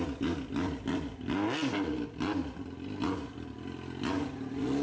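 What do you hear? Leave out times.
Yamaha XJ6 600 cc inline-four motorcycle engine running and being revved in repeated short blips, its pitch rising and falling over and over as the bike is ridden slowly.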